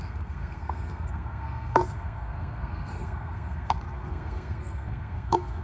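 Three sharp clicks, spaced about two seconds apart, as trekking-pole tips strike the ground, each with a brief metallic ring from the pole shaft. A steady low rumble runs underneath.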